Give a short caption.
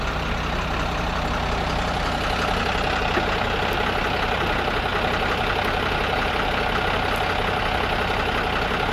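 A fire truck's engine idling steadily.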